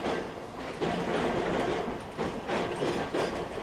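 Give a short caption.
JR East E131-1000 series electric train running.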